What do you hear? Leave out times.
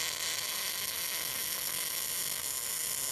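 Tenya Smart MIG 265 MIG welder's arc running one continuous bead along an inside corner of thin sheet steel: a steady, even hiss-crackle with no break.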